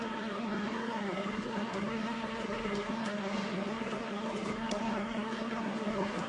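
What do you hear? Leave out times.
Steady electrical hum and fan noise from kitchen appliances, with a few faint light scrapes of a silicone spatula against a stainless steel pan.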